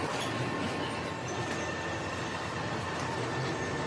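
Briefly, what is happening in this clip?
Steady din of workshop machinery running, with a faint steady whine, broken by a few sharp metallic clanks.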